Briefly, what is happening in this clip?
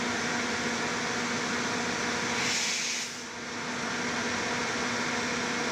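Borewell drilling rig and its air compressor running steadily.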